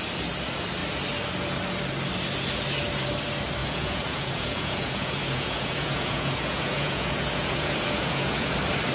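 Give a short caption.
Extrusion laminating machine running: a steady low hum under an even hiss.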